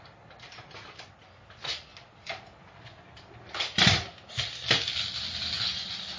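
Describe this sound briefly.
Kick scooter clattering on a concrete floor during trick attempts: scattered knocks and clicks.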